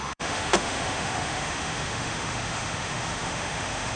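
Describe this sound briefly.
Steady low motor hum under outdoor background noise.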